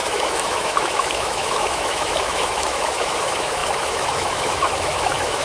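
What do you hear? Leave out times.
A shallow stream running over rocks: a steady rush and babble of flowing water.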